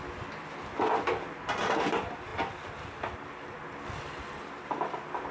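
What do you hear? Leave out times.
Gloved hands handling a raw deboned chicken in a disposable aluminium foil tray: a few separate crinkles and knocks of the foil.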